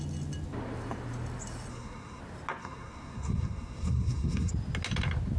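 Gritty bonsai soil mix with worm castings poured from a small metal cup into a terracotta pot, hissing for a second or so. Then a single sharp clink as the cup is set down on the wooden bench, followed by scratching and rustling as a chopstick works the soil in around the seedling's roots.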